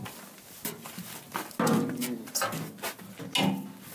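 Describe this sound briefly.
Sheet-steel covers on a tub grinder being handled: several metal knocks and clanks.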